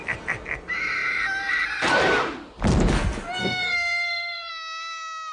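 A film soundtrack: Freddy Krueger's laugh ends, then comes a whoosh and a loud thud. A long, high, steady yowling screech follows, drops in pitch at its end and cuts off abruptly.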